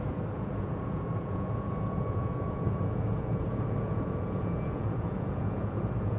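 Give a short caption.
Steady driving noise inside the cabin of a Citroen Ami small electric car: road and tyre noise with faint whining tones that drift slowly in pitch.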